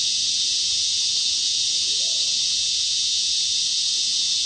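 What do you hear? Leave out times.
Steady, high-pitched drone of a tropical rainforest insect chorus.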